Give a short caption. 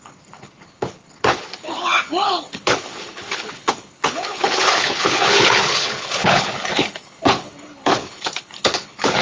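Irregular sharp knocks of a blade chopping through fan-palm leaf stalks.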